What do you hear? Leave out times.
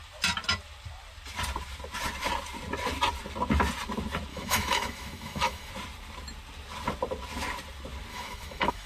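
Kitchen knife knocking on a wooden cutting board.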